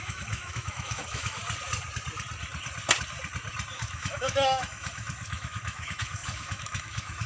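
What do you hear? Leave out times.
Steady low rumble throughout, with distant voices calling now and then.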